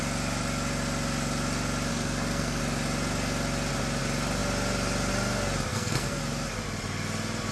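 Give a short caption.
John Deere LX178 lawn tractor's Kawasaki liquid-cooled twin-cylinder engine running high on its newly fitted carburetor, with the throttle cable unhooked.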